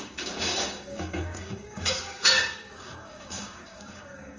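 Water splashes into a steel bowl of rice flour and grated coconut, then a hand mixes it, scraping and knocking against the metal bowl in a few short bursts, the loudest about two and a half seconds in.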